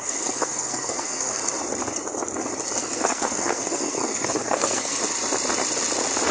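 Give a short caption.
Suzuki GN125's single-cylinder four-stroke engine running while riding at road speed, largely covered by wind rushing and buffeting over the microphone.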